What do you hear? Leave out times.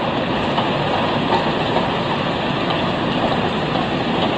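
Heavy rain falling steadily, an even hiss of water.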